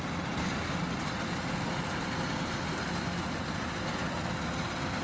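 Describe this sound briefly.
Kubota DC105X rice combine harvester's diesel engine and machinery running steadily as it cuts through a rice field.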